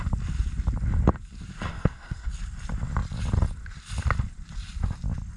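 Footsteps through dry grass and fallen leaves, a rapid run of short rustles and ticks, with wind rumbling on the microphone.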